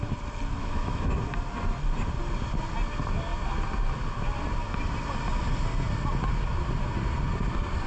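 Wind buffeting the microphone in a steady low rumble, over the wash of choppy sea against a concrete harbour wall.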